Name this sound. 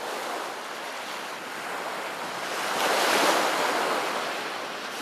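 ocean waves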